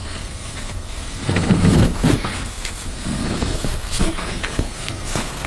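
Soft rustling of clothing and a few light knocks and creaks as a patient's leg is bent and moved on a padded chiropractic table.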